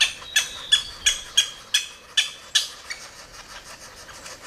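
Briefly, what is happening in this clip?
Japanese green woodpecker nestlings begging from inside the nest hole.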